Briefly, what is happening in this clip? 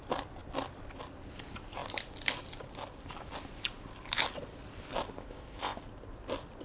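A person chewing and crunching food close to the microphone: raw salad vegetables and spicy papaya salad with chicken feet, with many sharp, irregular crunches.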